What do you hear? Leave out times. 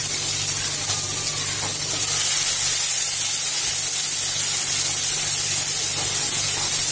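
Chopped garlic frying in hot oil in a kadai.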